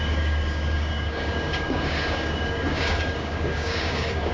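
Steady low drone of a stationary passenger train's machinery, with a faint steady high whine over it. In the second half a few short soft brushing sounds come as the coach vestibule floor is swept.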